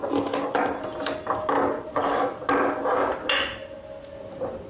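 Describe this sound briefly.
Clear plastic bag crinkling and dry seeds pouring into a glass jar, with clicks and knocks of glass jars handled on a stone counter.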